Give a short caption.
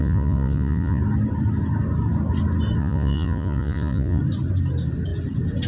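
Engine and road rumble heard from inside a moving vehicle, with small rattles and clicks.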